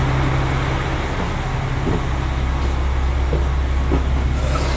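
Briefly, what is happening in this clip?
JR Hokkaido KiHa 261 series diesel multiple unit standing at the platform with its engines idling.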